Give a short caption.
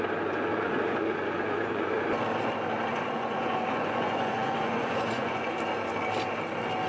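Metal lathe parting off a large rusty steel cylinder with a hand-ground cobalt parting tool: a steady scraping cut over the lathe's running hum.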